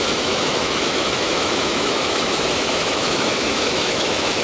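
Water rushing from a sewer plant's spillway outlet into a creek pool, a steady, even sound of falling water.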